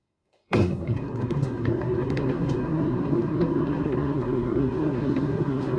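Logan metal lathe switched on about half a second in with a sudden start, then running steadily with a dense mechanical hum as the chuck spins, its first run in months.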